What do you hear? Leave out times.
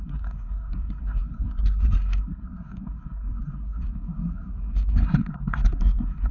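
Mountain bike riding a dirt forest trail, heard through a helmet-mounted action camera: a steady low rumble with frequent short knocks and rattles from bumps in the trail.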